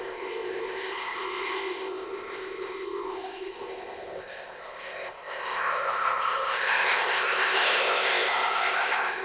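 Honda RA301's 3-litre V12 racing engine running on track, a high-pitched multi-toned howl whose pitch slides down in long glides, then rises again about five and a half seconds in before falling away as the car moves off.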